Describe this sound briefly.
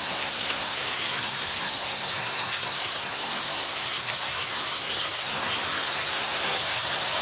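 Heavy rain pouring steadily, a dense, even hiss of falling drops.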